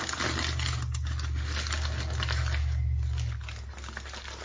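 Aluminium foil being peeled open by hand, crinkling irregularly. A low steady hum runs underneath and stops about three and a half seconds in.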